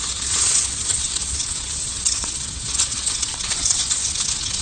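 Bluefish sizzling in a wire grill basket over hot charcoal embers: a steady soft hiss with a few small crackles.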